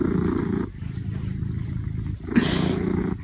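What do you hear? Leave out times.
Domestic cat purring softly while being scratched on the head.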